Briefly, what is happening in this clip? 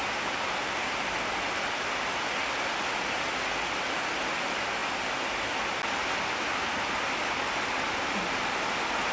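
Steady, even rushing hiss with no pauses or changes.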